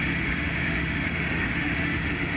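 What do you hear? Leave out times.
Factory stock dirt-track race car's V8 engine running steadily, heard from on board the car with wind and chassis noise. There are no large revs up or down.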